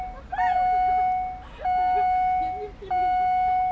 Poznan, Strozynskiego street. - fright train crossing
a long fright train passes quickly. recording right at the barrier. a group of students waiting for the train to pass. after the barrier opened there were some glitchy noises coming from the mechanism. you can hear them around 1:45 - 1:50. (sony d50)
Poznań, Poland